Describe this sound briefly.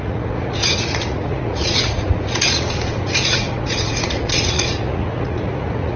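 Aluminium rods and metal clamps of a dog wheelchair frame clinking and rattling as they are handled and fitted together: a string of about eight short metallic clinks, over a steady low hum.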